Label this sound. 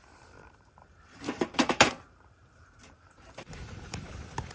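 firewood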